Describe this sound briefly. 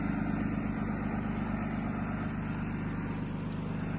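Ram 5500 pickup truck's engine idling steadily.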